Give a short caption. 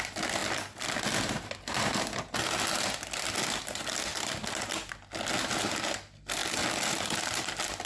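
Sealed plastic crisp and corn-snack packets (Uncle Chipps, Haldiram's Takatak, Crax) being squeezed and handled, their crinkly film crackling loudly.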